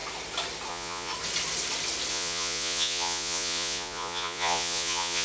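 Hot dye water simmering in a stainless steel pan of yarn on a gas burner: a steady sizzling hiss with small scattered crackles and pops.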